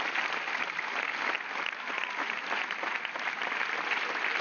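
Crowd applauding steadily, a dense, continuous clapping.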